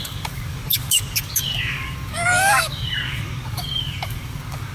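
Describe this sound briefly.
High, sharp squeaks from a baby macaque.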